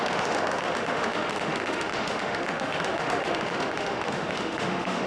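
Audience clapping, many sharp individual claps that thin out and fade over a few seconds.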